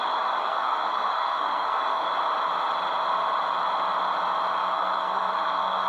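Model locomotive sound decoder (ESU LokSound 5 with a LeoSoundLab file) playing a recorded 12-cylinder diesel engine idling steadily through the model's small speakers.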